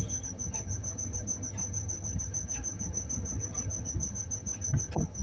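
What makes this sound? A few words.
cricket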